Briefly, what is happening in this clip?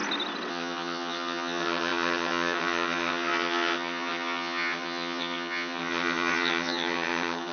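An engine running steadily at an even pace, with no revving or stopping.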